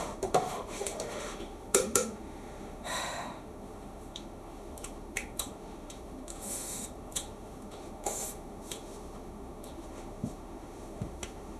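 Metal spoon clinking and scraping against a pot of thick broccoli soup as it is stirred and scooped. There are several sharp clinks in the first two seconds, a short swish a little after, then only scattered faint clicks.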